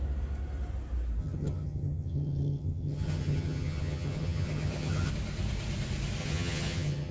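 Car engine and road rumble heard from inside the moving car, a steady low drone. From about two and a half seconds in, a hiss of tyre and wind noise builds as the car drives on, then drops away near the end.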